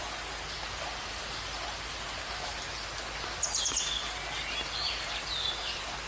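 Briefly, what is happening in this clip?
Steady hiss of rain and running stream water with songbirds.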